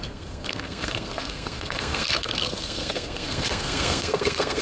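Clear plastic laminating film crinkling and rustling faintly as it is handled and smoothed over a foam wing, with scattered light crackles, the loudest a little after two seconds in.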